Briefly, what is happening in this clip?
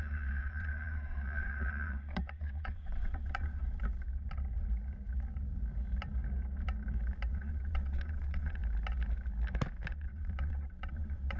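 Wind buffeting on the microphone of a bike-mounted camera, with tyre and road rumble from the bicycle rolling along.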